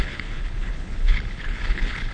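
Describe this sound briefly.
Skis sliding and scraping over packed snow.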